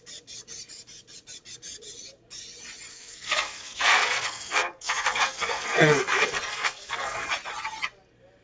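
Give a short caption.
Aerosol spray can spraying.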